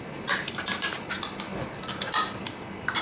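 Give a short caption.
Small tin of chili sauce being scraped out with chopsticks: scattered light clicks and clinks of chopsticks on the metal tin and the dishes.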